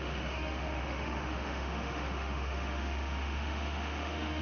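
Heavy Hino box truck's diesel engine running with a steady low rumble under an even hiss.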